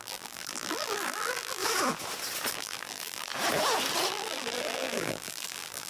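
Nylon tent door zipper being pulled in two long strokes, the first about a second in and the second around three and a half seconds in, each with a wavering rasp.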